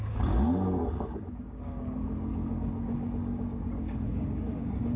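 Nissan GT-R's twin-turbo V6 through an aftermarket Armytrix exhaust: a sudden rise in revs about half a second in, the loudest moment, then the engine holds a steady, raised note.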